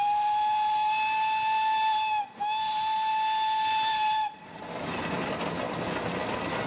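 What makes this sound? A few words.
steam roller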